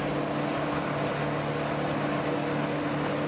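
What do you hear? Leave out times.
Farmhand tub grinder running under load, its 250-hp Allis-Chalmers turbo-diesel engine giving a steady drone while the swing-hammer mill grinds wooden pallets with a dense cracking and crunching.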